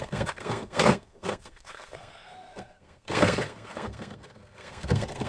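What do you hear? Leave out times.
A plastic drain pan scraping and knocking as it is dragged and set down on the ground.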